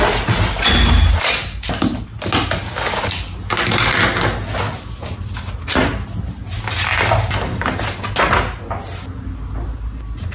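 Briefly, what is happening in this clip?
Paper and a workbook handled on a desk: irregular rustles, light taps and knocks.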